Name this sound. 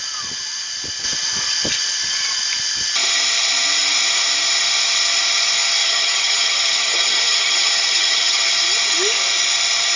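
hiss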